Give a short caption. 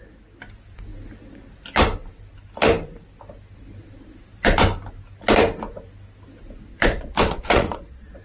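Two-gang wide rocker wall light switch being pressed on and off, switching the room lights.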